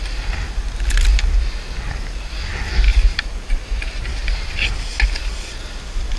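Snow and ski clothing rustling and crunching against the camera as a skier struggles in deep powder, over a low rumble of handling on the microphone. Scattered sharp clicks, the loudest about five seconds in.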